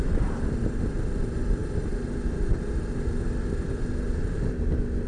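Steady low rumble of wind and road noise from a motorcycle riding at road speed, with a faint steady engine hum through it.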